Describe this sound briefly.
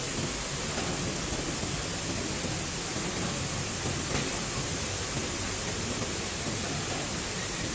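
A few clicks and a short high squeak as wheat is raked over a metal intake grate.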